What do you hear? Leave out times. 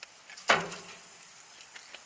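Split firewood logs knocking and clunking onto the metal fire grate of a Santa Maria grill's firebox as wood is added.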